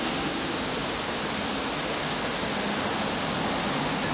Einde avondklok210428 22h00
The end of the Corona curfew at 22h00, as recorded in the city of Groningen (Tuinbouwdwarsstraat/Klein Vaticaan) at the 28th of April 2021.
Het einde van de Corona-avondklok om 22:00, opgenomen in de stad Groningen (Tuinbouwdwarsstraat/Klein Vaticaan) op 28 april 2021.
church-bell, field-recording, tijd